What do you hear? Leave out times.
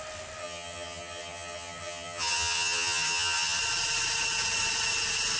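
2017 Wahoo Kickr direct-drive smart trainer spinning under a pedalling rider at about 13 mph in the big ring and middle cog: a steady whine from the trainer over the whir of the chain and drivetrain.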